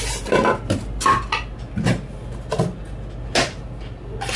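A cardboard box and its styrofoam packing being handled: a series of light knocks and taps, then a louder, longer rubbing rustle near the end.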